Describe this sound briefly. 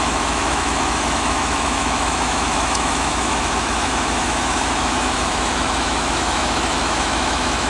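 Diesel engine of a slow-moving overhead-line work train running steadily at an even, low-revving pace while the contact wire is being laid.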